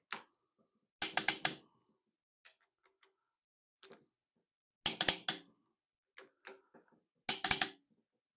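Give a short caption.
Click-type torque wrench clicking on the cylinder head bolts of a Ford 200 cubic inch inline six.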